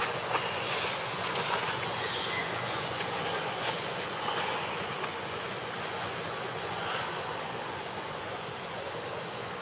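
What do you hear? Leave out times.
Steady high-pitched chorus of insects buzzing.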